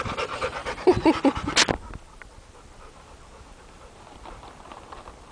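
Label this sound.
dog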